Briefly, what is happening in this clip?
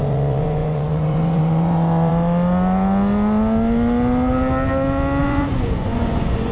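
Suzuki GSX-R sportbike engine running at a steady cruise.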